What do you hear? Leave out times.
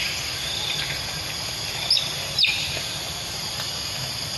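Steady outdoor insect chorus, broken by a few short, high chirps that fall in pitch.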